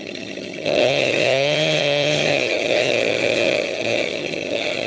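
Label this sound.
chainsaw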